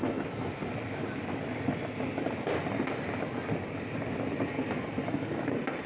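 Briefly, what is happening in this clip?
Many distant fireworks going off at once, blending into a steady, dense crackle of small pops with a few sharper bangs.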